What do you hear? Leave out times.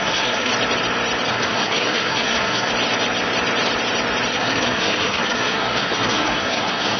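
Engine of a front-end-loader tractor running steadily, a continuous even drone with no pauses.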